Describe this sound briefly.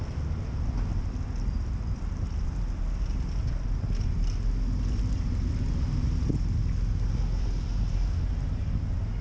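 Wind rumbling on the microphone of a camera riding on a moving bicycle, over street traffic noise.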